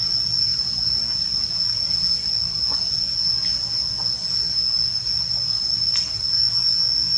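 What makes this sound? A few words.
insects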